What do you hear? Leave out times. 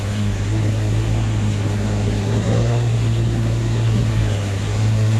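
Motorcycle engine running close up at low revs while riding through deep floodwater.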